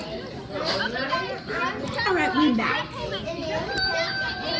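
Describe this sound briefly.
Several children talking, shouting and laughing over one another, with no clear words.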